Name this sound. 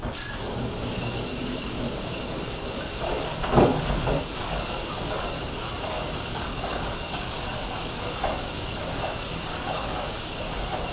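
tap water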